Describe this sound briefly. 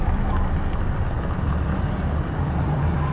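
Twin-turbo V8 engines of several McLaren supercars running as they roll slowly in convoy, a steady deep rumble.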